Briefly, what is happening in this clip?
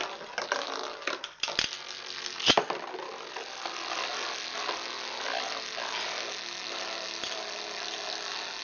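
Two Beyblade spinning tops, Hyper Aquario and L-Drago, whirring and rattling as they spin and grind on a plastic dish.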